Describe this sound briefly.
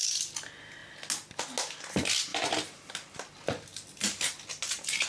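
Plastic shrink-wrap crinkling and tearing as a paper pad is unwrapped by hand, an irregular run of sharp crackles and rustles.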